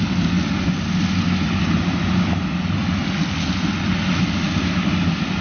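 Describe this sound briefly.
Claas Lexion 760 TT combine harvester with a nine-row Geringhoff corn header harvesting maize: its diesel engine and threshing machinery run under load with a loud, steady drone.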